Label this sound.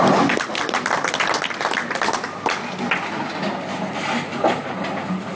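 bowling pins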